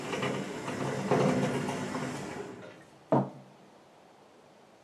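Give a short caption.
Truck winch motor running in bursts as it hauls a heavy power hammer back upright.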